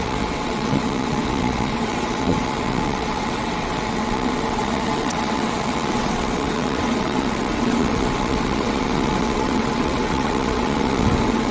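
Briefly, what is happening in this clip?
Northern Class 195 diesel multiple unit standing at a platform with its diesel engines idling: a steady drone and hum.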